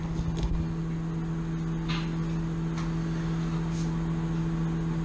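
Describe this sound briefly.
Microwave oven running with a steady hum.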